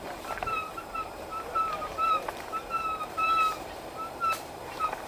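Mountain bike ridden over a rough trail: short squeaks at one steady pitch repeat two or three times a second, mixed with sharp clicks and rattles from the bike.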